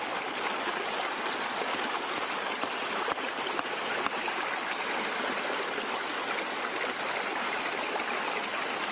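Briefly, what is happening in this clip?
A shallow stream running steadily over rocks, an even rushing of water throughout.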